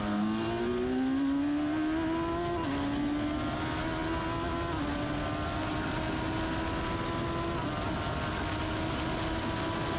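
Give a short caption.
Race car engine under hard acceleration.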